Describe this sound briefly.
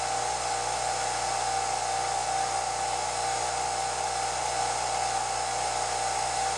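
Home-movie film projector running: a steady motor whir with a constant high-pitched whine over hiss.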